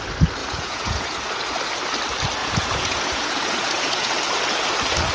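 Small mountain creek running steadily, water rushing over a low riffle, growing slightly louder toward the end. A few low thumps come in the first half-second.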